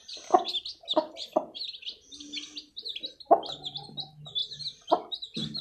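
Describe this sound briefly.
A brood of newly hatched chicks peeping continuously in high, rapid chirps.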